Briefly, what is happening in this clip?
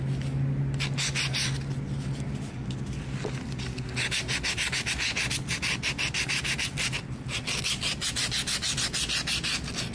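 Nail file rubbing back and forth on a crumpled aluminium foil ball, in quick runs of strokes with short pauses between them. It is filing the rough edges smooth on a Japanese foil ball.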